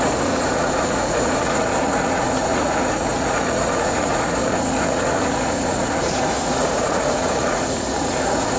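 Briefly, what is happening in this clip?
Steady hiss of a glassworking bench torch flame as glass is heated and patterned in it, with a low steady hum beneath.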